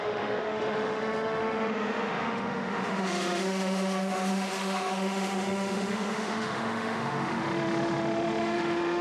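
Endurance racing cars, a Porsche 911 RSR GTE among them, running hard past trackside. Several engine notes overlap, and the sound grows brighter and fuller about three and a half seconds in as a car passes close.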